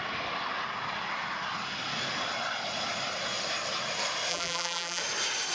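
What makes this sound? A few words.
jet airliner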